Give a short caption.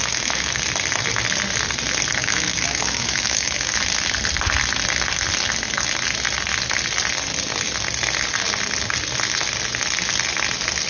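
Steady rain falling on a street: an even hiss dotted with many small drop ticks.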